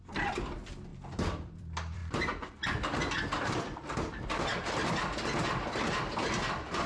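Sheet-metal body panel being pulled and worked loose, with scattered knocks and then, from about two seconds in, a continuous clatter and scraping of metal.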